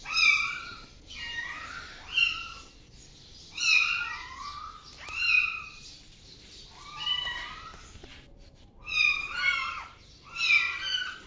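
Very young kitten mewing over and over while being held and bathed: high-pitched cries about one a second, with a brief pause about three-quarters of the way through.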